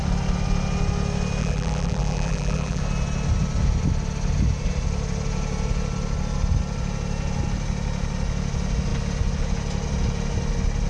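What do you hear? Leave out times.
Dump trailer's electric hydraulic pump running steadily as it raises the loaded bed, a constant low hum.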